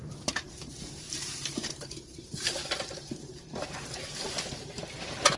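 Dry twigs and brushwood rustling and crackling as they are gathered up by hand, with scattered sharp snaps and a louder snap about five seconds in.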